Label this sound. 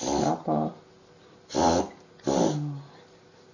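dog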